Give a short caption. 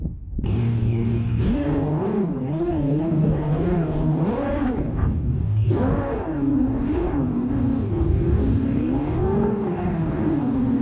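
Five-inch FPV racing quadcopter's brushless motors and propellers whining, recorded on the quad itself, the pitch rising and falling as the throttle changes.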